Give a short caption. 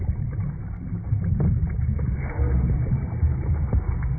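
Muffled water sound as heard underwater: a dense, low rushing with bubbling and scattered faint clicks.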